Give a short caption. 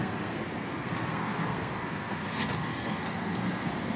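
Steady low rumble of road traffic.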